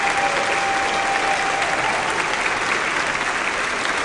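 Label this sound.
applause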